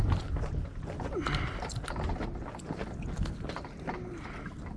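Handling noise as a deep-hooked flounder is worked free: scattered light knocks and clicks of the fish, hook and tools on the boat deck, over a low rumble.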